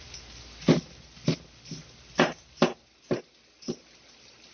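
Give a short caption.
Diced onion and garlic sizzling steadily in oil in a frying pan, with a cleaver knocking on a wooden cutting board as it chops green bell pepper. The chops come singly early on.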